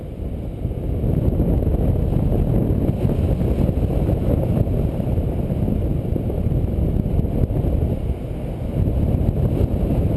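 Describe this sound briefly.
Wind rushing over a GoPro camera's microphone on a paraglider in flight.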